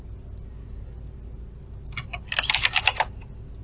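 Computer keyboard keystrokes, copy-and-paste shortcuts: a few scattered clicks a little past halfway, then a quick run of about eight taps. A faint steady hum lies underneath.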